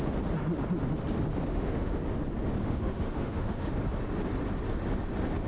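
Steady wind rush on the microphone over the running engine of a 2019 Suzuki Hayabusa being ridden at road speed in traffic.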